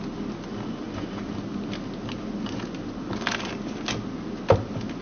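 Wooden rolling pin rolling a sesame-and-jaggery papad between greased plastic sheets on a round rolling board, a steady low rumble with scattered clicks and crinkling of the plastic sheets. A single sharp knock near the end.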